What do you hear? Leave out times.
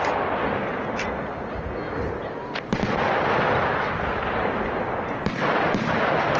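Aerial firework shells bursting overhead: sharp bangs at uneven intervals.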